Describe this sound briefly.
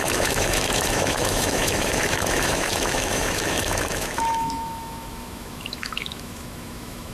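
Soybean paste soup bubbling at a rolling boil in an earthenware ttukbaegi pot, a dense run of small pops and crackles.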